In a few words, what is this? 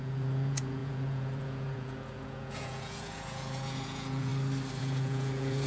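smoke bomb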